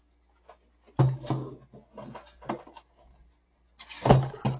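Long cardboard kit box handled and opened on a table: a series of knocks, thumps and scuffs starting about a second in, with two louder thumps, one early and one near the end.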